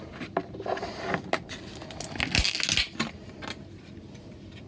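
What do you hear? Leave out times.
Advent-calendar packaging being handled and torn open by hand: scratchy rustling and sharp little clicks.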